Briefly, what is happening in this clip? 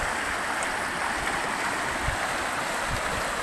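River rapids rushing steadily over rocks, a continuous even hiss of moving water.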